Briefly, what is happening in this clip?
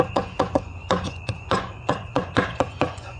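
Chef's knife chopping roasted poblano peppers on an end-grain wooden cutting board.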